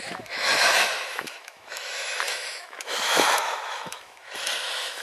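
A hiker breathing heavily while walking, slow, loud, airy breaths close to the microphone, with faint footsteps on a dirt track.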